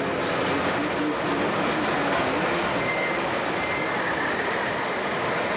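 Radio-controlled model construction machines and trucks running over a steady hall din, with a wavering mechanical tone early on and a short louder hiss about two seconds in.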